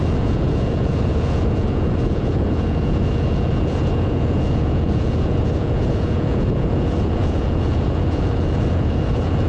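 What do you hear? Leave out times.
Harley-Davidson V-twin motorcycle cruising at steady road speed: an even low engine hum under a constant rush of wind and road noise.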